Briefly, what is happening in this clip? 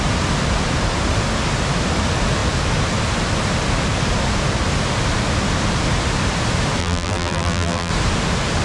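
Waterfall (Cascada de la Cueva) in full flow, white water falling over a rock ledge into a pool, heard close as a steady, dense rush of water that never changes.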